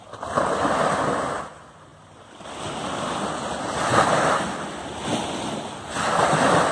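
Small bay waves breaking and washing up a sandy beach, three surges of surf a few seconds apart.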